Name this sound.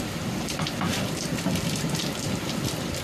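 rain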